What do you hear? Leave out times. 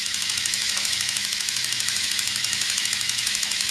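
Electric motors of two motorised Lego toy trains running while the trains are locked together and stalled, straining against each other.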